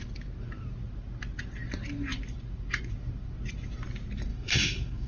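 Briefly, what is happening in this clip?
A disposable lighter being clicked to light it.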